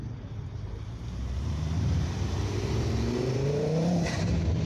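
Ford Focus RS's turbocharged five-cylinder engine accelerating away, its revs climbing and then dropping at a gear change about three and a half seconds in with a brief burst of noise, before pulling on at a steadier note.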